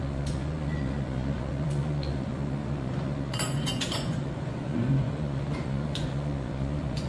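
Metal chopsticks clicking and clinking against small dishes and a bowl while eating: a few scattered light clicks and a quick run of clinks about halfway through, over a steady low hum.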